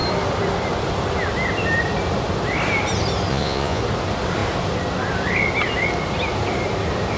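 Outdoor ambience: a steady low hiss with birds chirping now and then in short, high calls. The chirps come in small clusters, about one and a half seconds in, around two and a half seconds in and near five and a half seconds in.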